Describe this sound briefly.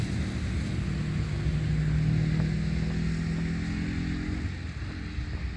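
An engine running: a steady low rumble.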